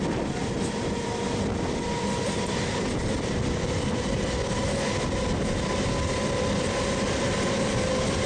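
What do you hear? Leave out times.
MEMU electric train running at speed, heard from on board: a steady rumble of wheels on the rails with a few faint clicks. Over it a whine climbs slowly in pitch as the train gathers speed.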